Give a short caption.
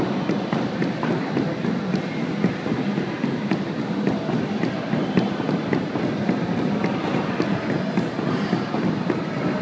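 Heavy 2-inch battle ropes slapping a hardwood gym floor in a fast, steady, unbroken rhythm as they are whipped into waves.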